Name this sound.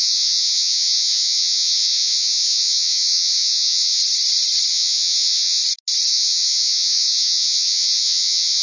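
cicada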